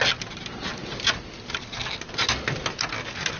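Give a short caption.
Irregular clicks, taps and rustling scrapes as gloved hands work a SATA cable and its plastic connector into place on a hard disk in a PC drive cage.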